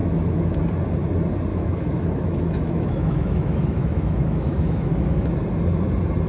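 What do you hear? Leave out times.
Steady cabin noise of a jet airliner in cruise: an even rush of engines and airflow with a low, constant hum, and a faint click or two.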